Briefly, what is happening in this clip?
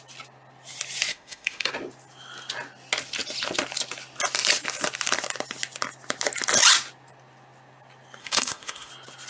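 Plastic card sleeve and holder being handled.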